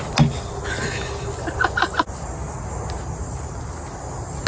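A single sharp knock about half a second in: the pitched plastic wiffle ball making contact at the plate. A few softer clicks follow near the end.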